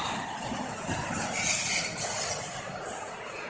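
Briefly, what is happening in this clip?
Double-stack intermodal container train passing close: steel wheels on rail rumbling and clattering under the well cars, with a few brief high-pitched bursts.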